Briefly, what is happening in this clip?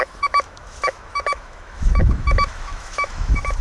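A Golden Mask Coin Killer metal detector with a Spider 9-inch coil gives short beeps, all at one pitch, singly and in quick pairs, as the coil is swept over a foil condom wrapper buried 5 cm deep.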